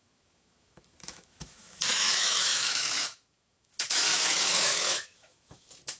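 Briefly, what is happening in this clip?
Packing tape pulled off a tape gun in five long, loud screeching pulls while a cardboard box is sealed, with short clicks and taps of the dispenser and hands on the box between pulls.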